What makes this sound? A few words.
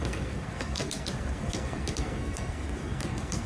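rain drip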